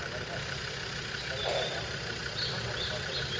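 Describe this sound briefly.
Engine of an off-road 4x4 running steadily at low revs.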